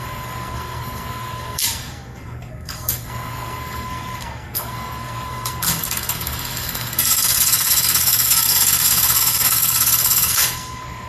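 8mm film projector with its motor whining steadily over a low hum. Switch clicks twice send the whine sliding down in pitch before it picks up again, and from about halfway a loud, even mechanical rattle runs for about three seconds and cuts off with a click.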